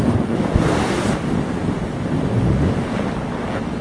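Wind buffeting the microphone: a gusty, rushing noise with a stronger gust about a second in.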